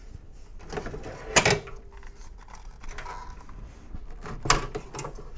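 Power supply screws being backed out of a steel computer case with a screwdriver, with several sharp clicks and knocks of metal parts.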